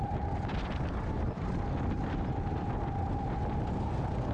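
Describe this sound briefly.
Racing go-kart engine heard from the driver's seat at speed, with a constant heavy rumble.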